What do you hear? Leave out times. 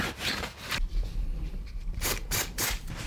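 Cloth rag rubbing and wiping over a mountain bike frame in uneven strokes, cleaning off dirt and spray cleaner.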